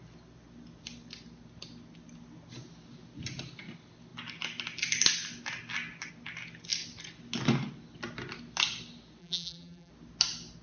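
Cooked Dungeness crab leg shells cracking and snapping as they are broken open by hand and with a metal crab tool: a run of short sharp cracks, loudest and thickest about halfway through.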